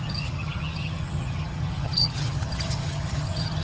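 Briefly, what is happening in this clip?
Rural field ambience: a steady low rumble with faint, scattered bird chirps and clicks.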